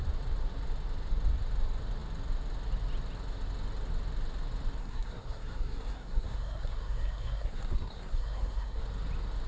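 Wind buffeting an outdoor microphone, a gusty low rumble that swells and fades, with a few faint bird chirps.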